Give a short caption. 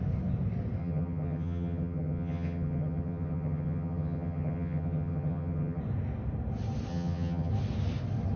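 Electric commuter train running, heard from inside the passenger car: a steady low rumble of wheels on rail.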